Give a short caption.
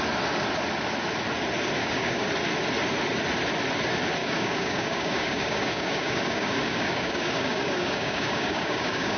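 Waterfall: a loud, steady rush of falling water.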